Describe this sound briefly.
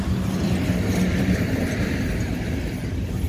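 Train passing.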